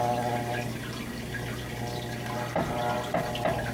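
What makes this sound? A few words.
handling clicks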